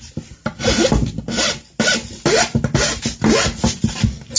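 Hand file rasping across the end of a birch walking stick in repeated strokes, rounding off the top.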